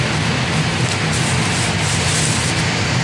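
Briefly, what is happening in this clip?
Hands rubbing and pressing a freshly glued paper pocket flat onto a cardstock page, a faint soft paper rubbing with a few light rustles, over a steady low hum.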